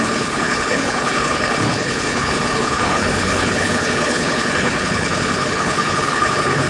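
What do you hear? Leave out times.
A motor running steadily: a constant hum with a thin, unchanging whine on top.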